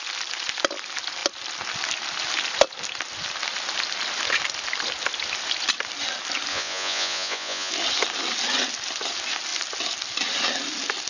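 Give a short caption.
Chopped onions hitting hot oil in a large iron kadai and sizzling, stirred with a metal ladle that scrapes and clicks against the pan.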